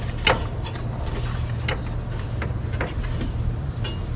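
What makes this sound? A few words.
tool handling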